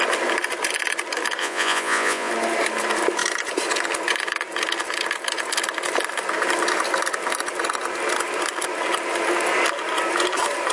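Small sticky paper squares being peeled one after another off a plastic cutting mat and pressed together in the fingers: a quick, irregular run of small ticks and crackles.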